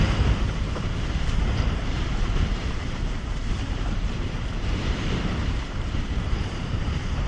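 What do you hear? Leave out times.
Strong wind buffeting the microphone, mixed with water rushing and splashing along the hull of a Bic Bamba windsurf raceboard sailing fast through choppy water.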